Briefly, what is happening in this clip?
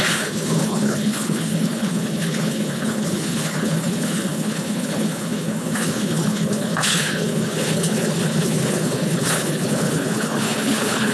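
Kokoreç (lamb intestines on spits) roasting over charcoal: a steady sizzle of cooking fat under a constant low hum, with a few sharp clicks and clinks scattered through.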